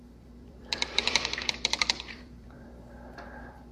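A quick rattling run of about a dozen light clicks over a little more than a second, then a faint short hiss.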